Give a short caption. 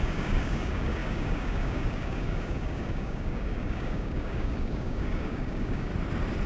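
Wind rushing over an action camera's microphone in paraglider flight.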